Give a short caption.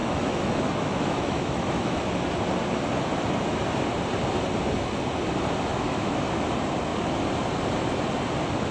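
Steady wind rush on an action camera's microphone, from riding at about 50 to 60 mph, with road and engine noise blended into one even noise.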